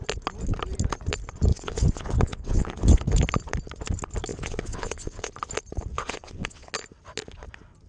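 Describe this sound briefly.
A dog heard from a camera strapped to its own chest: rapid breathing with its mouth open, and a quick, uneven patter of paws and knocks as it moves over a dirt trail, briefly easing off a few times.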